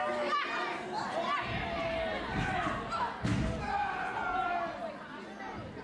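A wrestler slammed onto the ring: a heavy thud of body on the mat about halfway through, with crowd voices and shouts throughout.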